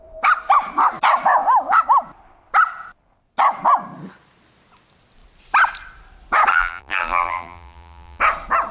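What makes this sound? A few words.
dog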